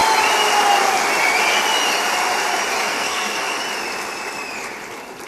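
Audience applauding in a large hall, the clapping slowly dying away to almost nothing near the end.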